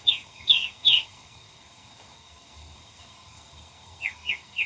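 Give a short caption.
Duckling peeping.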